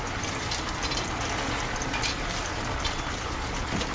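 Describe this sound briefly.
A small motor-driven miniature conveyor belt running steadily, with gravel clicking and pattering as the stones drop off the belt into a toy railway wagon.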